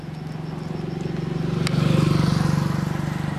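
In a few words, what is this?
vehicle engine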